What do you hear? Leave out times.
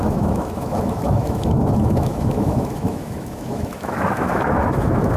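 Thunderstorm: heavy rain with rolling thunder.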